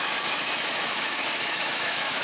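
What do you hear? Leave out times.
Container freight train passing close by: a CC201 diesel-electric locomotive runs past.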